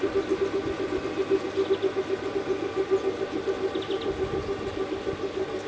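Model V 200 diesel-hydraulic locomotive's ESU LokSound XL 4.0 sound decoder playing a steady, rapidly pulsing diesel engine idle through the model's speaker while the locomotive stands still. Faint bird chirps twice.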